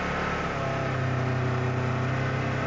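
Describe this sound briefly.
Side-by-side utility vehicle's engine running steadily as it drives along a trail.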